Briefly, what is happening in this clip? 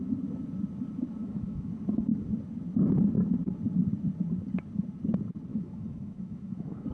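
Muffled low rumbling of water and handling noise picked up by an action camera sealed in its waterproof housing underwater, with a few sharp clicks.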